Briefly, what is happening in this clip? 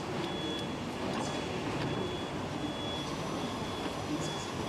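Steady car-factory assembly-hall noise: a constant machinery din with a few sharp clicks and clanks, and a thin high whine that comes and goes.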